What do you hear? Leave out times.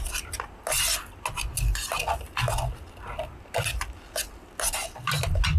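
A cooking utensil scraping and clinking against small metal camping frying pans as food is divided out, in a string of quick scrapes and knocks with some dull thuds.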